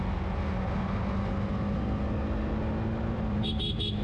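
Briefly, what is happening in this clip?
Yamaha R15M's single-cylinder engine running under way, its pitch rising and falling several times as it accelerates and rolls off.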